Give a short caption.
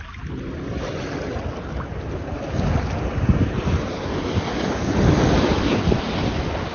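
Shallow surf washing in and out over wet beach sand, with wind buffeting the microphone.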